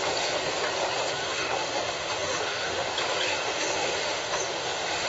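Slot.it Ford GT40 slot cars running on the track, a steady whirring hiss of their small electric motors and guides in the slots, with a few faint clicks.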